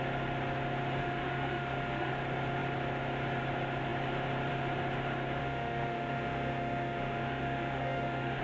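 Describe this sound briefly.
Goggomobil microcar's small two-stroke twin engine running steadily at cruising speed, heard from inside the cabin with tyre and road noise.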